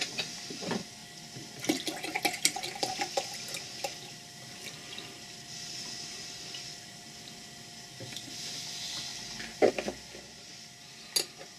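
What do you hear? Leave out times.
Water poured from a plastic jug into a brass tank, a steady splashing hiss as it fills.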